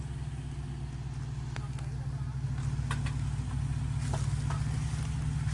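Suzuki SJ/Samurai 4x4 engine running steadily at low revs, slowly getting louder. A few brief, faint, high chirps come over it in the middle.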